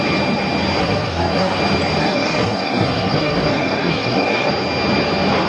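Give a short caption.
Steady, loud noise of an induction furnace pouring molten SG iron into a ladle, with a constant high whine and a low hum running through it.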